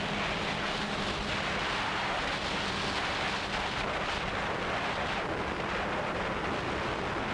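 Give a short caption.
DJI Phantom 2 quadcopter's brushless motors and propellers running in flight, recorded by its onboard camera: a steady hum mixed with wind rushing over the microphone. The hum's pitch shifts slightly as the motors change speed.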